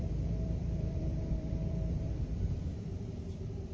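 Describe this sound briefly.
Volvo B7R coach's six-cylinder diesel and drivetrain heard from inside, pulling away and accelerating.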